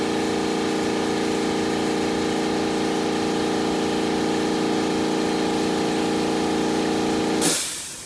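Small air compressor running steadily, then cutting out near the end with a sharp hiss of released air that fades over about a second: the compressor has reached its cut-out pressure and the unloader vents.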